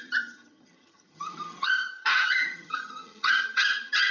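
Six-week-old Samoyed puppy yipping and barking at the pen gate in a quick run of short, high-pitched cries, each dropping slightly in pitch. The cries start again after a pause of about a second near the start.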